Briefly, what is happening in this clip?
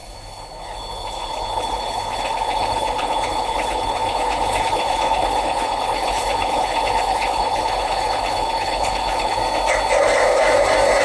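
Mini lathe running with a steady motor and gear whine as its chuck spins an aluminium bar.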